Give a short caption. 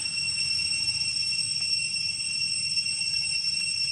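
Steady high-pitched drone of insects, holding several pitches without a break, over a low steady hiss.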